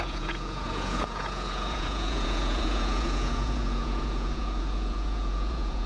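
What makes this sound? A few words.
car engine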